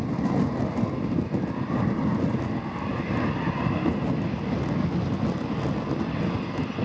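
Twin-engine jet airliner at take-off power, running down the runway and lifting off, a steady low rumble of engine noise. Gusty wind buffets the microphone throughout.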